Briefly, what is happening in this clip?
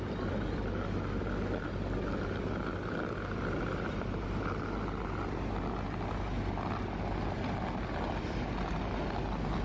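Steady, loud running of airport ground machinery: a low hum under a rushing noise.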